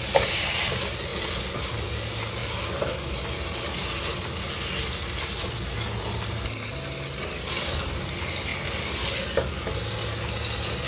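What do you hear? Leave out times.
Chicken pieces sizzling in oil and masala paste in a nonstick pot as they are browned, stirred with a spatula that scrapes the pot and knocks against it a couple of times.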